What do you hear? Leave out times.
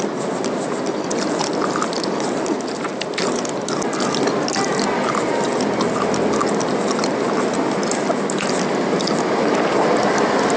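Close-miked chewing and wet mouth sounds of someone eating rice, fish curry and spinach with her hand, with a few sharp clicks scattered through.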